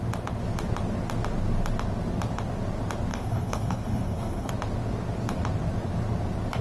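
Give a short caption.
Keys of an i8 mini wireless keyboard clicking faintly as the Fn and F2 keys are pressed over and over to cycle the backlight colours.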